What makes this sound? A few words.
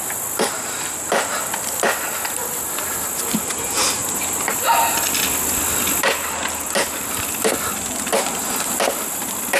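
machete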